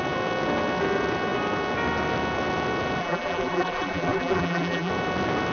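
Parrot Disco fixed-wing drone in fast level flight, heard from a camera on the airframe: a steady rush of wind mixed with the even whine of its electric pusher motor and propeller near full power.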